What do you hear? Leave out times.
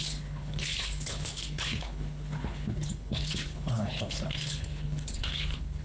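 Small plastic LEGO bricks clicking and rattling against each other as a hand rummages through a pile of loose pieces, searching for a part.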